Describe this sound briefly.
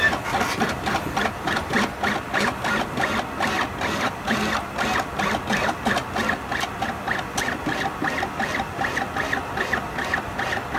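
CNC pen plotter's drive motors running in short, stuttering pulses as the pen traces a line.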